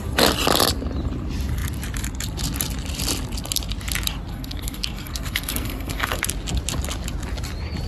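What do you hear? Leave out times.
Cats eating dry kibble: many small, irregular crunches and clicks.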